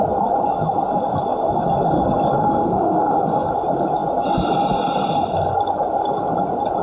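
Breathing through a scuba regulator underwater: a steady dull rush, with one hissing breath lasting about a second, a little past halfway.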